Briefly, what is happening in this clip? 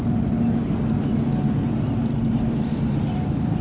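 Small outboard motor running steadily at low speed, a constant low hum.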